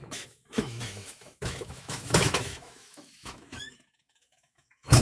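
Knocks and thumps of someone climbing into a tractor cab, with a pause and then one louder thud near the end.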